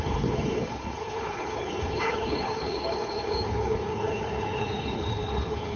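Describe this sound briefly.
An elevated electric metro train running past over busy road traffic, a steady rumble throughout.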